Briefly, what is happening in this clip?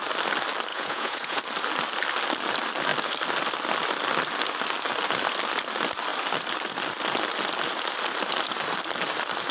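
Steady rain falling on gravel and foliage: an even, unbroken hiss of drops.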